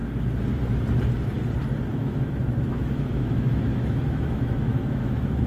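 Steady low rumble of a car driving, engine and tyre noise heard from inside the cabin.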